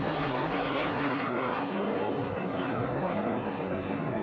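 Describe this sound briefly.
Hawker 750 business jet's twin Honeywell TFE731 turbofans at takeoff power as it departs past.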